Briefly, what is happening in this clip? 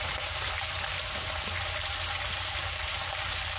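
Thick slices of pork belly sizzling in a hot frying pan: a steady frying hiss with scattered small pops of fat.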